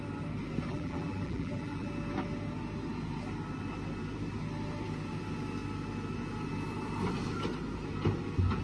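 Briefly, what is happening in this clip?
JCB 3DX backhoe loader's diesel engine running steadily under working load, with a steady whine above the engine note.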